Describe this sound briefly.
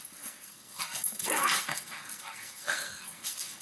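Pug barking and yipping in short bursts.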